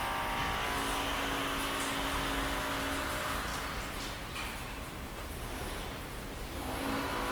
Via Bernardino Galliari, Torino TO, Italia - Inside at Noon with open windows in the time of COVID19 Soundscape
"Inside at Noon with open windows in the time of COVID19" Soundscape
Chapter LXXV of Ascolto il tuo cuore, città. I listen to your heart, city
Wednesday May 1”th 2020. Fixed position in the very centre of my apartment at San Salvario district with all windows open, Turin, sixty four days after (but day ten of Phase II) emergency disposition due to the epidemic of COVID19.
Start at 11:42 a.m. end at 00:10 p.m. duration of recording 27’45”